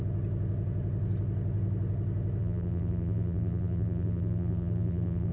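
Lexus LS400's turbocharged 1UZ V8 engine idling steadily, with a light click about a second in.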